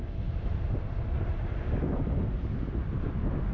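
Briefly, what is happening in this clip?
Wind rushing over the microphone with road noise from riding at speed on an electric micro-mobility vehicle through car traffic.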